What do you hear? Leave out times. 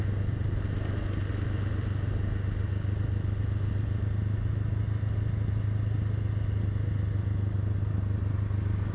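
Honda Rebel 500's parallel-twin engine running at steady, even revs while the motorcycle rolls slowly downhill.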